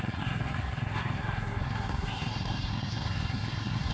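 Small Kubota petrol engine of a four-wheel-drive dump cart running steadily, just after being pull-started, while it drives the hydraulic pump that raises the dump bed.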